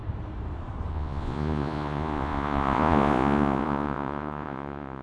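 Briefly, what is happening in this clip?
2020 Toyota Supra with an AWE Tuning aftermarket exhaust accelerating away.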